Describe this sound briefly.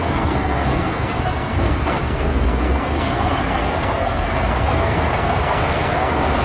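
Heavy diesel earthmoving machinery running steadily: a low engine rumble with a broad mechanical clatter and a few scattered metallic clanks.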